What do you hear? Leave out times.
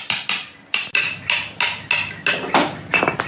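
Wooden mallet striking a chisel, driving it into the wood of a tree stump.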